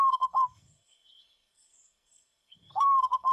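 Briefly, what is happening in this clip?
Zebra dove (perkutut) singing with a big voice.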